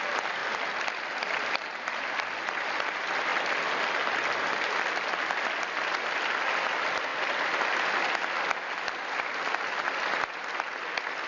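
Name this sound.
applause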